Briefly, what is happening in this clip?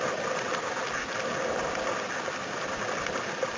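Muffled underwater noise recorded from a camera submerged on a coral reef: a steady rushing hum with a few sharp, scattered clicks.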